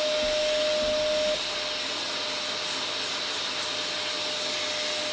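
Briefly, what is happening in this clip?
Vacuum cleaner being run over a cat, its motor running steadily with a high whine.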